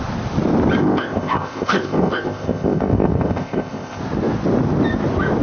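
A dog yapping about five times in quick succession, with a couple more yaps later on, over wind buffeting the microphone.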